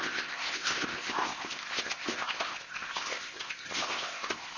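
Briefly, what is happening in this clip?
Fish flapping and splashing in shallow water inside a landed cast net, with irregular slaps and sloshing as hands grab at them.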